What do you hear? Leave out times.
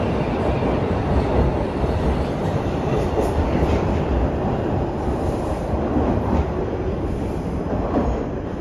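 Bombardier Toronto Rocket subway train pulling out of the station.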